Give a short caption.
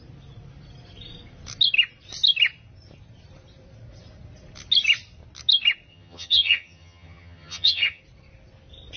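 Male ashy tailorbird calling.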